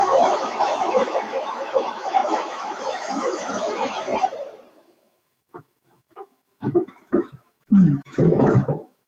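Handheld hair dryer blowing steadily, drying chalk paste on a stencil, switched off about four and a half seconds in. It is followed by a few short, faint handling sounds and a brief murmur of voice near the end.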